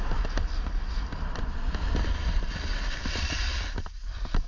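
Wind buffeting the microphone during a run down a ski slope, a steady low rumble, with the hiss of snow scraping under a board or skis. The hiss swells about three seconds in and falls away a second later.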